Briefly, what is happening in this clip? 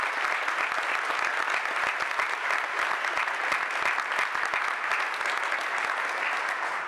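Audience applauding.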